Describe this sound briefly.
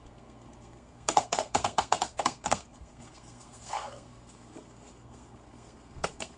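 Fingernails tapping and clicking on the hard plastic blister pack of a toy cupcake makeup palette, in several short bursts of quick clicks with pauses between.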